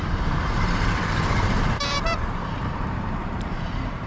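Steady road traffic rumble, with one brief car-horn toot about two seconds in.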